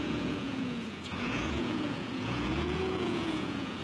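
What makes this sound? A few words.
bus engine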